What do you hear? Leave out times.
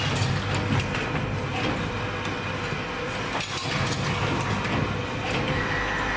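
Automatic paint roller cap assembly machine running: steady mechanical running noise from its rotary table and stations, with a few sharp knocks as the stations cycle.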